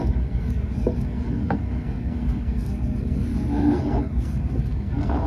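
Low steady hum under a few faint, light clicks of metal engine parts being handled.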